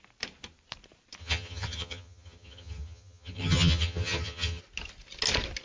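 Small plastic clicks and taps of a cable connector being handled and pushed into its socket inside an open desktop PC case, with two louder knocks about three and a half and five and a half seconds in.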